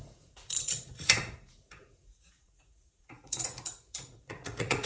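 Hand reamer being turned through a pre-drilled hole in a metal block, scraping and clicking in short bursts, with a pause of about a second in the middle.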